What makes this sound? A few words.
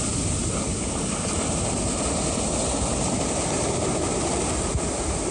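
ocean surf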